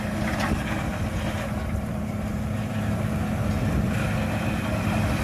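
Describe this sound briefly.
Tractor engine running steadily under load as it pulls a tine aerator through dry stubble, its pitch stepping up a few times.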